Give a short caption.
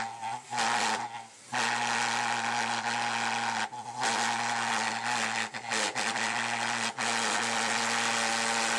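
Homemade jet engine running loud with a steady drone.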